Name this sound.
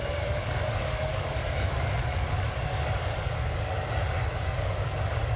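jet airliner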